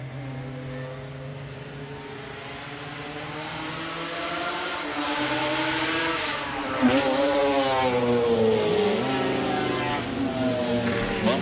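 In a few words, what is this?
motorcycle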